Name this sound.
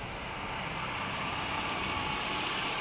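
train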